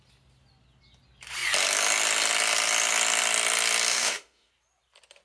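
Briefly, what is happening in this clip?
SKIL PWR CORE 20 cordless impact driver hammering as it turns screws in a wooden block.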